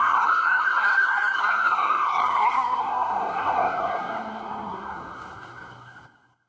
Sound effects > Vehicles
A group of sheriff department vehicles en route to a call, the valley allows for a nice reverb effect. Field recording performed on Android 16 with the application KOALA SAMPLER november 2025 in southern california united states